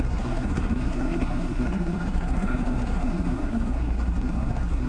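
Motorboat engine running steadily, heard from aboard the boat as a constant low drone.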